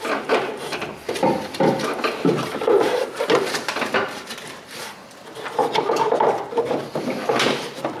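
Irregular rubbing, scraping and light knocking of a ribbed serpentine belt being fed by hand down through a car's engine bay, brushing against hoses and engine parts, with scattered clicks and taps.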